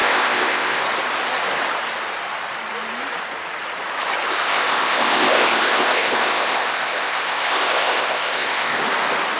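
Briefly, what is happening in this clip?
Small sea waves washing onto a shore.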